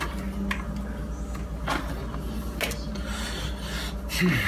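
Kitchen knife slicing raw sweet potato into strips on a plastic cutting board: a few separate knocks of the blade against the board, with a louder scrape about four and a half seconds in.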